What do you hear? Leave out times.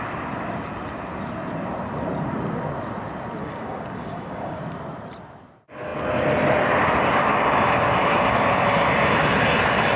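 A Swiss Airbus A320's jet engines run on final approach: a steady rush with a high whine that slowly fades as the airliner descends to the runway.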